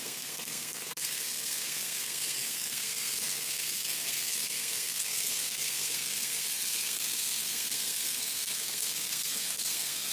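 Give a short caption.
Water running down a copper ring-link rain chain, a steady hissing splash as it pours through and off the links.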